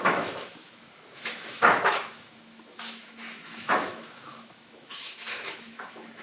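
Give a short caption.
Pages of a book being turned by hand: a series of paper swishes and rustles.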